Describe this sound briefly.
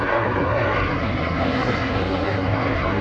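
Jet airliner engines running, a loud steady noise with a constant whine held over it.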